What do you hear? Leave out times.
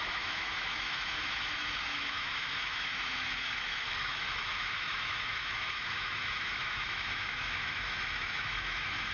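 Sportbike at speed, heard from an onboard camera: heavy wind rush on the microphone over a steady engine note.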